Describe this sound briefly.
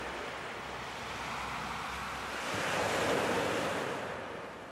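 Ocean surf on a shore: a steady wash of water noise.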